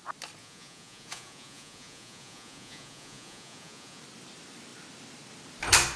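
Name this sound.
woman's wail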